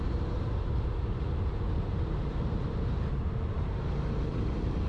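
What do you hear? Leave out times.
Honda NC750X's parallel-twin engine running under way, heard from on board the motorcycle.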